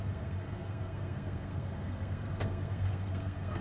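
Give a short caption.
Inside a moving double-decker passenger train carriage: a steady low rumble and hum of the running train.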